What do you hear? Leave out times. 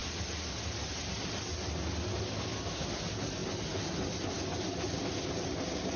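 Steady running noise heard inside the cab of a moving steam locomotive: a continuous loud rush of fire, steam and wheels on rail, with a low hum under it.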